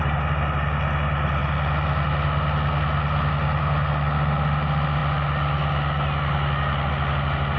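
Massey Ferguson 375 tractor's four-cylinder diesel engine running steadily under load while hauling a heavily loaded sugarcane trailer.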